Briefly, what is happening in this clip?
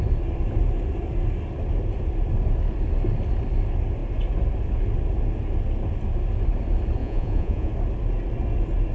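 Steady low rumble of a moving passenger train heard from inside the carriage, the wheels running on the rails, with a few faint ticks.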